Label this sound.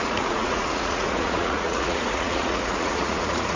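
stream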